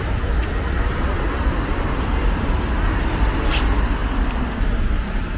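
City street traffic at a busy intersection: cars and taxis running and passing, a steady low rumble, with a short sharp click about three and a half seconds in.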